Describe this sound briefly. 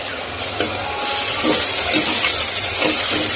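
Chopped onions, green chillies and curry leaves sizzling in hot oil in an earthenware clay pot, stirred with a spatula that scrapes and clicks against the pot.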